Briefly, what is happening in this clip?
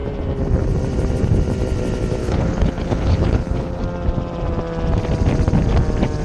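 Mosquito Air ultralight helicopter hovering close by: the steady drone of its engine and spinning main rotor.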